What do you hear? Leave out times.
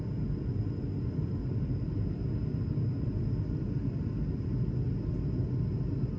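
Airbus A220-300's Pratt & Whitney PW1500G geared turbofans and the rushing air, heard inside the cabin during the climb after takeoff: a steady low roar with a faint high whine over it.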